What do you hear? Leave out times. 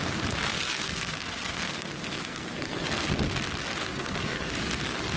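Typhoon rain falling steadily: an even hiss of many small drops.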